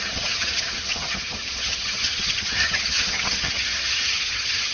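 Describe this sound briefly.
A mountain bike riding downhill on a wet dirt trail: a steady hiss of tyre and wind noise on the bike-mounted camera microphone, with low buffeting and scattered small knocks and rattles from the bike over the rough ground.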